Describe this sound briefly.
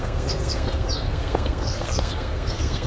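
Many small birds chirping, a dense run of short high chirps overlapping throughout, over a steady low outdoor rumble.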